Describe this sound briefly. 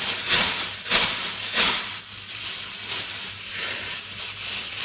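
Clear plastic roasting sleeve crinkling and rustling as it is pulled and rubbed open by hand.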